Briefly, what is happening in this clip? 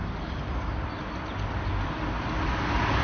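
City road traffic: a steady rumble of cars.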